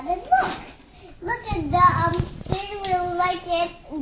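A three-year-old boy's voice making drawn-out, wavering sounds with no clear words, with a brief low rumble and clicks about halfway through.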